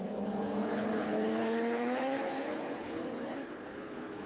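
Several superbike racing motorcycle engines accelerating together, their pitch rising steadily.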